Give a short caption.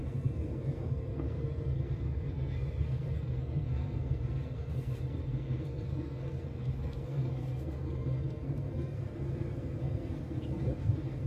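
Car driving along a road: a steady low rumble of engine and tyre noise with a faint steady hum above it.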